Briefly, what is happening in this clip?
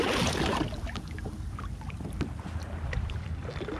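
Water splashing at a kayak's side as a hooked tautog thrashes at the surface.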